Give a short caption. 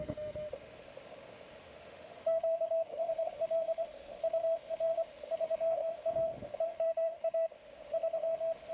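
Morse code (CW) signals from an Elecraft K2 transceiver on the 20-metre band: a single-pitched tone keyed rapidly on and off over steady band hiss.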